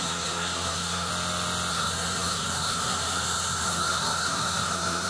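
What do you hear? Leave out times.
An engine running at a steady, unchanging speed.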